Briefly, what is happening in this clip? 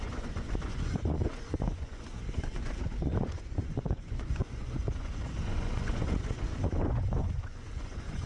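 Mountain bike descending a dusty dirt trail at speed: knobby tyres rolling and crunching over loose dirt and rocks, with the bike rattling over bumps and a steady rushing rumble underneath.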